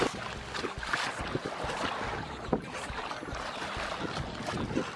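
Water splashing and rushing along the hull of a small sailboat under sail, in irregular surges, with wind buffeting the microphone.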